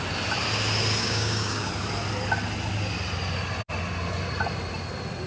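Busy street traffic at an intersection, with a steady low engine hum from vehicles close by and passing-car noise. The sound cuts out for an instant just before four seconds in.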